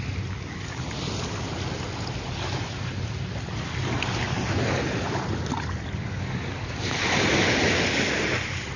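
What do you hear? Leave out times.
Small waves washing in and out on a sandy beach, with wind rumbling on the microphone.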